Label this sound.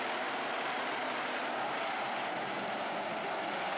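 race cars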